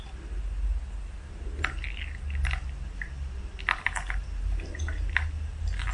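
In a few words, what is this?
pour-over coffee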